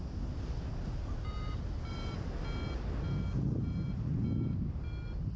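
XCTracer paragliding variometer beeping its climb tone: a string of short, evenly spaced beeps, just under two a second, starting about one and a half seconds in. This signals that the glider is rising in lift. Steady wind rush on the microphone runs underneath.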